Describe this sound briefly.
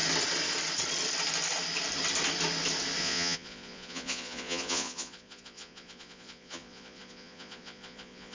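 Meccano marble machine running.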